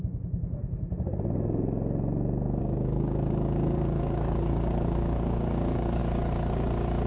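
Go-kart engine idling with a pulsing beat, then about a second in it picks up and runs steadily under load as the kart pulls away and gathers speed, its pitch rising near the end. A hiss of tyres on wet tarmac joins in partway through.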